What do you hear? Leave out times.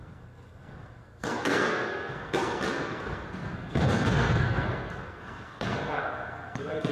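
Squash rally.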